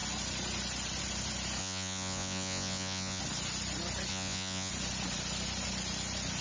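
Engine-driven corn sheller running steadily: the small engine's hum under a dense, loud hiss of cobs and kernels being threshed.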